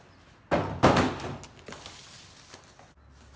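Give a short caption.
Cardboard box packaging being handled: flaps and a cardboard insert rustling, scraping and knocking.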